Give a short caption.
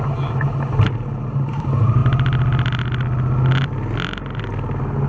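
Motorcycle engine running steadily while riding.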